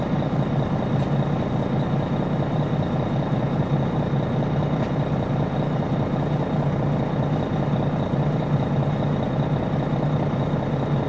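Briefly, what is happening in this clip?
Detroit Diesel Series 60 diesel engine of a 2002 MCI D4000 coach, heard from inside the bus, running steadily.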